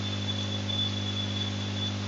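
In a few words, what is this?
hum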